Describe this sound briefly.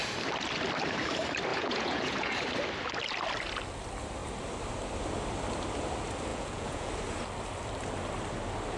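Paddle strokes splashing and dripping in the water, in irregular bursts.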